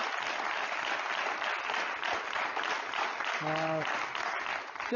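Studio audience applauding steadily, a dense crackle of many hands clapping. A man's voice cuts in briefly about three seconds in, and speech resumes near the end.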